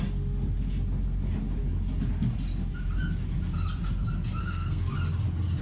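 A vehicle engine running steadily while the engineless truck rolls across the concrete floor on a floor jack, with clanks, knocks and short squeaks from the jack and chassis as it moves.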